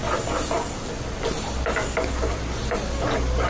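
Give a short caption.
Wooden spatula stirring thick rava halwa in a nonstick pan: irregular soft scraping and squelching strokes, over a low steady hum.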